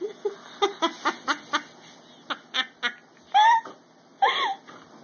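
Dachshund making a quick run of about eight short, sharp sounds, then two louder, higher whining yelps that rise and fall, about three and a half and four and a half seconds in.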